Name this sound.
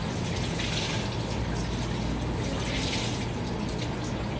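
kitchen ambience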